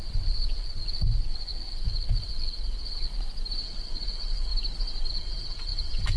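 Insects trilling steadily in a rapid, even pulse, over a low rumble with a few soft thumps and a sharp knock near the end.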